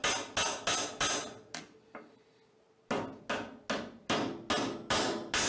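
Ball-peen hammer striking rivets in a Flexco Alligator Rivet belt-splicer tool, each blow a sharp metallic tap, about two to three a second. The rivets are being started through the belt but not yet driven all the way home. Two runs of blows, with a short pause about one and a half seconds in.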